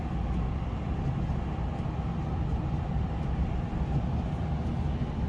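Ram pickup truck pulling away slowly, heard from inside the cab: a steady low engine and road rumble with no sudden changes.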